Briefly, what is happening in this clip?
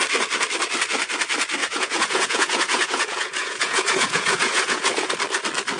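Hard carp bait pellets and particles rattling in a plastic bucket as it is shaken and tossed to coat them in a homemade strawberry liquid.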